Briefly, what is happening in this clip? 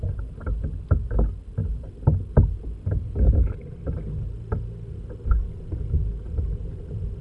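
Fishing kayak drifting at sea: an uneven low rumble of water against the hull, with irregular knocks and clicks as a fishing rod and its gear are handled on board.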